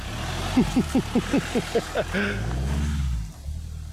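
A man laughs in a quick run of 'ha-ha-ha' over the low running of a Ford Transit Custom van's engine as the van is turned round. The engine note swells about two and a half seconds in, then drops away near the end.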